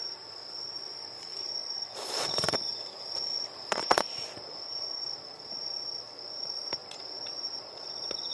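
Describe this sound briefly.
Crickets chirping: a steady high-pitched trill.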